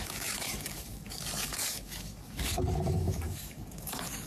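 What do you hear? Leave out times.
Ripe watermelon flesh and rind being pulled apart by hand: a run of short, wet crackling tears at irregular intervals.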